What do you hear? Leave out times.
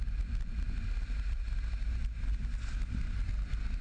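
Jeep Patriot driving along a dirt road, a steady low rumble of engine and tyres on the dirt.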